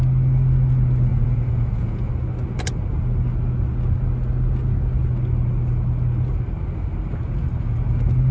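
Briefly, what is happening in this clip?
Car engine and tyre noise on a snow-covered road, heard from inside the cabin: a steady low rumble, with the engine note rising and falling several times as the car speeds up and eases off.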